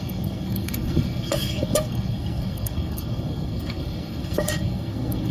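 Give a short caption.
Buffalo sauce pouring and dripping onto fried chicken tenders in a stainless steel bowl, with a few sharp taps against the bowl.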